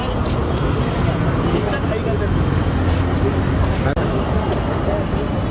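Busy street noise: a steady traffic rumble with a crowd's scattered shouts and chatter, and a car engine running as an SUV pulls away past the microphone. The sound cuts out for an instant a little past the middle.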